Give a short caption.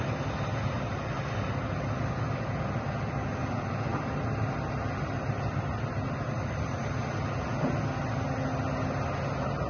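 Case CX330 crawler excavator's diesel engine running steadily under hydraulic load as the machine works its boom, arm and bucket and slews. The note swells a little now and then with the movements.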